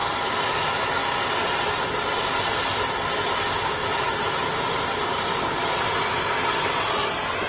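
Handheld butane cartridge torch blowing a steady hissing flame onto firewood in a gas cooker's oven; near the end the hiss stops and the metal oven door is shut with a single sharp knock.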